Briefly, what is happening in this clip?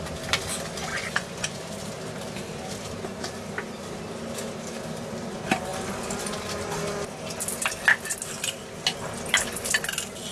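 Bathroom cleaning sounds: scrubbing and scraping with light clinks of plastic cleaner bottles against a ceramic sink.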